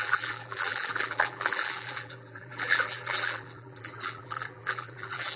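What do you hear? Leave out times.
Aluminium foil crinkling and crackling in quick irregular bursts as it is peeled off a nose cone and crumpled up in the hand, over a steady low hum.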